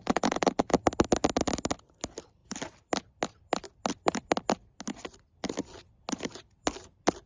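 Long fingernails tapping on a hard round white object held close to the microphone: a fast, dense flurry of clicks for about three seconds, then slower, separate taps a few times a second.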